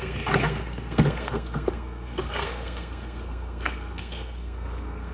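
Light clicks and taps of hard clear plastic protector cases holding boxed action figures being handled and set on a table, most of them in the first two seconds, over a steady low hum.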